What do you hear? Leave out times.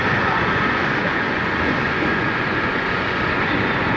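Motorcycle engine running under way, heard from a camera mounted on the bike, with wind and road noise; the engine note slowly rises and falls with the throttle.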